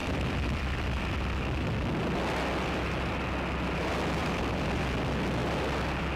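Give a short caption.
Loud, steady drone of a two-seat ultralight trike's engine at climb power, mixed with heavy wind rushing over the microphone in flight.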